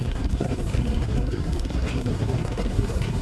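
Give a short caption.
Honda CRF250L single-cylinder motorcycle being ridden, engine running under heavy wind rumble on the microphone.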